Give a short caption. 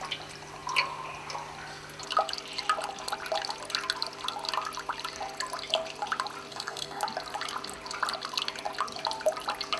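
Water dripping from cupped hands into a metal basin.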